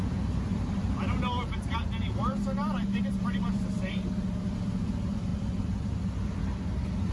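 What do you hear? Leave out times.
Twin-turbo destroked 6-litre V8 of a 1957 Chevy pickup running under way, heard from inside the cab as a steady low drone mixed with road noise.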